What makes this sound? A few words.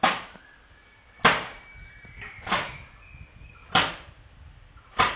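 laundry beating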